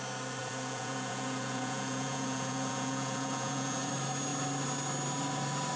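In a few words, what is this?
milling machine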